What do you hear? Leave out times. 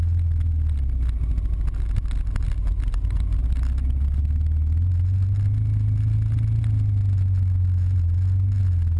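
Dirt bike engine heard from on the moving bike.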